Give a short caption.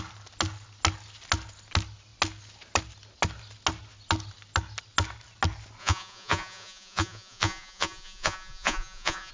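Wood being chopped with a blade.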